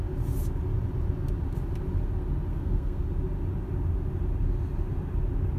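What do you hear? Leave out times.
Tyre and road noise heard inside the cabin of an electric Tesla Model X moving slowly in traffic: a steady low rumble with no engine note.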